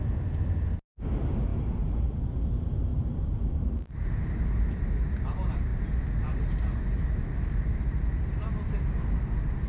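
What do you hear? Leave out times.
Running noise of a Hokuriku Shinkansen train heard from inside the passenger cabin.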